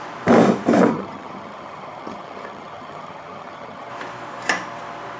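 Insulated door of an electric heat-treating oven swung shut: two loud knocks about half a second apart as it closes against the oven body, then a single sharp click near the end as it is latched.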